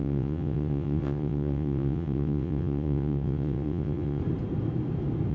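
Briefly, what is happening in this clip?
Steady cabin noise of a Boeing 747-8 on approach, heard at a window seat beside the wing: a deep, even rumble of airflow and the GEnx engines.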